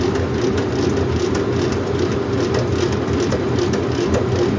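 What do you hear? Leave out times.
Washing machine running: a steady hum and rumble with a few faint clicks.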